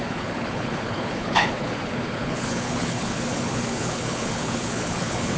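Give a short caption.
Steady room hum.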